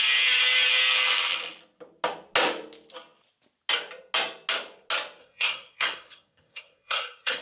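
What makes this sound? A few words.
grinder and hammer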